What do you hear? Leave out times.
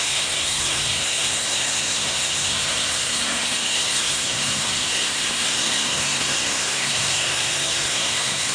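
Corded electric angle grinder running continuously against a caboose's rusty riveted metal roof, grinding off old paint and rust ahead of primer. It makes a loud, steady grinding noise with a high motor whine that wavers slightly in pitch.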